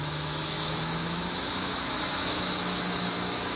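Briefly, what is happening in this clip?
Euclid TC-12 crawler dozer's twin Detroit Diesel 6-71 two-stroke engines running hard as the blade pushes a pile of soil.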